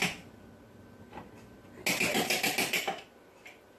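A utensil clicking rapidly against a container as ghee is spooned into a blender cup: a short run of quick taps, about eight a second, dies away just after the start, and a second run of about a second comes roughly halfway through. She calls the noise "really obnoxiously loud."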